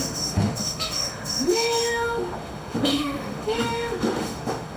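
Kitten meowing twice, each a short held call, the second one just under two seconds after the first. A sharp knock sounds about half a second in.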